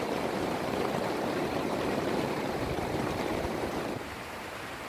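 Heavy rain pouring steadily, a dense even hiss of falling water; it drops a little in level about three and a half seconds in.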